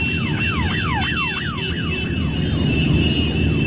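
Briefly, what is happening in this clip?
A procession of motorcycles riding past, engines running and revving, several dropping in pitch as they go by. A steady high-pitched tone sounds over them.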